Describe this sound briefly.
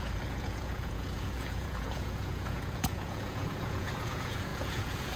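Car driving along a forest road.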